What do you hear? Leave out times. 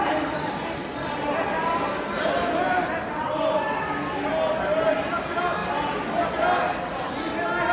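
Several people's voices at once, talking and calling out, echoing in a large gym.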